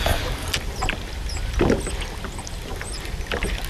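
Water lapping against a small aluminium fishing boat's hull, with wind on the microphone as a steady low rumble. A single sharp click comes a little under a second in, with lighter ticks scattered after it.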